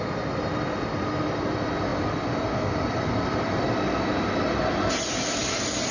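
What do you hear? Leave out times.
RegioJet locomotive and its passenger coaches running past along the platform: a steady rumble of wheels with a humming drone that gets louder as the locomotive draws level.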